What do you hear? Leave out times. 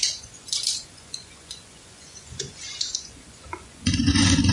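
A few faint, sharp clicks of handling.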